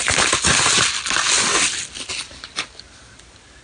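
Kraft padded bubble mailer crinkling and rustling as it is handled and opened, thick for about two seconds, then tapering into a few faint rustles as the contents come out.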